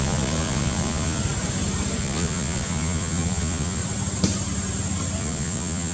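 Steady outdoor background noise: a constant hiss with a thin high-pitched whine and a low hum, broken by one short sharp click about four seconds in.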